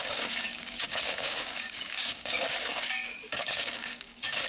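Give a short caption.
A steel shovel scraping and chopping into dirt full of broken glass and pottery shards.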